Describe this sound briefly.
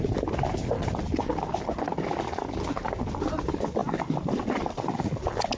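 Horses' hooves clip-clopping on a grass and dirt track, an irregular run of knocks from more than one horse over a low rumble.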